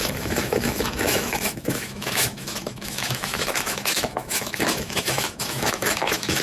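Crumpled paper banknotes rustling and crinkling as they are handled, sorted and flattened by hand, with many irregular short crackles.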